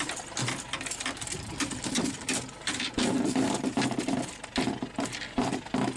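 Rapid, irregular tapping and knocking from a gaffed king mackerel shaking its body and slapping its tail against the boat's side and rails as it is hauled aboard.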